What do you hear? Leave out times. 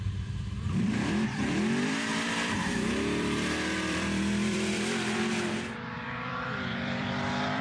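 Turbocharged LS3 V8 accelerating hard, its revs climbing and falling back at each upshift of the Turbo 400 automatic. The later part is heard from inside the cabin.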